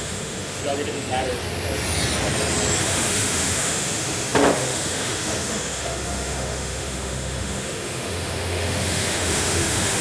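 Electric 1/10-scale RC touring cars racing on an indoor carpet track, their motors giving high whines that rise and fall as the cars pass. A single short knock sounds about halfway through.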